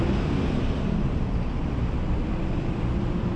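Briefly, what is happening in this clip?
Steady road and traffic noise from a car driving through city streets: a continuous low rumble of engine and tyres.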